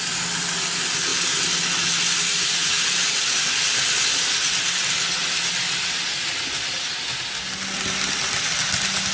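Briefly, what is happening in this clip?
N-scale model electric train running on layout track: a steady hissing rolling noise from wheels on rail.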